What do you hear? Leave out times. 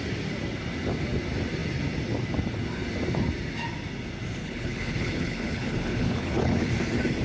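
An electric locomotive hauling an intermodal freight train of truck trailers on pocket wagons approaches and passes.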